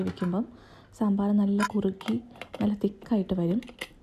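A woman's voice speaking, with a short pause about a second in.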